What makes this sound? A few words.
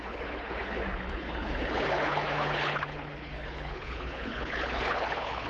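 ocean waves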